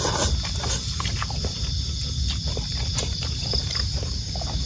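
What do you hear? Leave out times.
A steady chorus of night insects keeps up a continuous high chirring.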